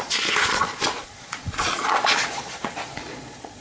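A picture-book page being turned by hand: a run of short paper rustles and handling noises, fading out over the last second or so.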